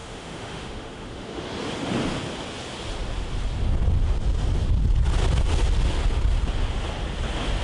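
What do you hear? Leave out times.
Storm waves surging and breaking against a seawall.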